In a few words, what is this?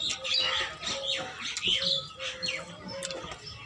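birds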